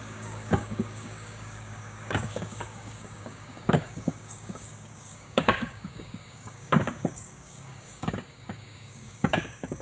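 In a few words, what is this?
coconuts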